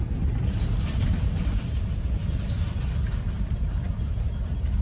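A car driving slowly, heard from inside the cabin: a steady low rumble of engine and tyre noise on the road.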